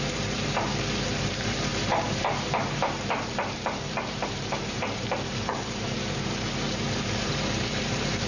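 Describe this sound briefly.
Chef's knife slicing bell pepper on a wooden cutting board.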